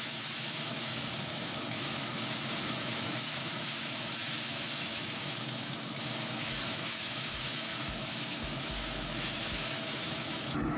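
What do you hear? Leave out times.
Loud steady hissing at an open pellet smoker holding beef short ribs.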